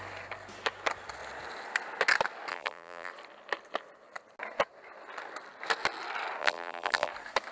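Skateboard wheels rolling on smooth concrete, broken by a dozen or so sharp, irregular clacks of the board's tail and deck striking the ground as flat-ground tricks are popped and landed.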